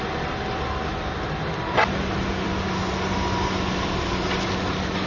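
Heavy mining machinery running: a steady low rumble, with a single sharp metallic clank about one and a half seconds in, after which a steady hum sets in.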